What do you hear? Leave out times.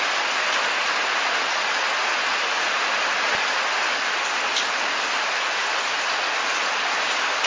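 Steady rain falling, an even hiss with a few sharp ticks of drops or taps scattered through it.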